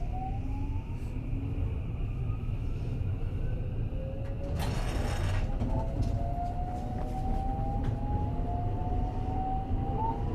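223 series electric train heard from aboard, its motor and inverter whine rising steadily in pitch as the train accelerates, over a constant rumble of wheels on rail. A short hiss comes about four and a half seconds in.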